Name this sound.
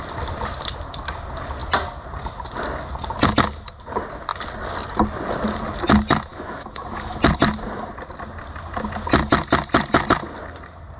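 airsoft gun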